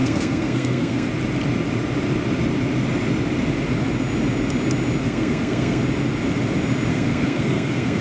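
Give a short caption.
Steady cabin noise inside a Boeing 737-800 airliner during descent: a constant low rumble of airflow and its CFM56 jet engines, with a faint steady high whine.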